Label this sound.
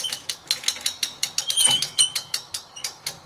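winch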